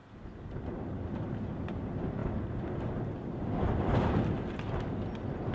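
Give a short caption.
Gusting wind and heavy rain heard from inside a house. The wind drops briefly.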